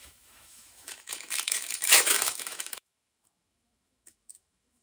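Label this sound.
plastic packaging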